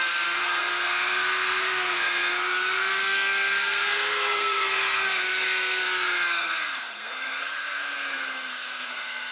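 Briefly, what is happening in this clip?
Suzuki GSX-R 750 K8's inline-four engine running at high revs, heard onboard with wind rushing over the microphone.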